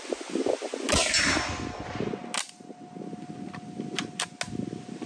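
Beretta Model 38/42 submachine gun fired single shots in semi-auto, 9mm: one loud sharp shot about a second in that rings out and fades, then a weaker crack about a second and a half later. A few faint cracks follow near the end.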